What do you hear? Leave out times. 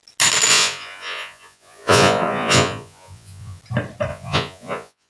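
Plastic K'nex rods and connectors clicking and clattering as they are handled and fitted together on a wooden table.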